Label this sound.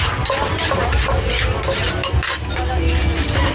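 kitchen utensils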